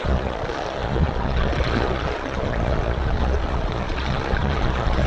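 Fast river current rushing and splashing close to the microphone, a steady wash of water noise with a low rumble under it.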